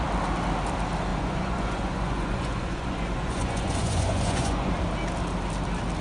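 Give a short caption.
Steady roadside traffic noise with a low engine hum, and brief crinkling of a thin plastic bag as ackee pods are put into it.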